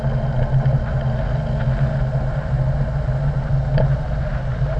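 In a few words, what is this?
motorcycle engine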